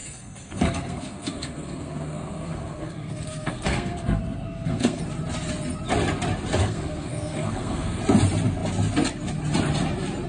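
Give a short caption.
Automated side-loader garbage truck at work: the diesel engine runs with a steady hydraulic whine while the arm lifts and empties carts, and repeated clanks and bangs come from the carts striking the hopper.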